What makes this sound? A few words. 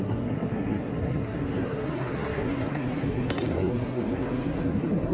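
wind noise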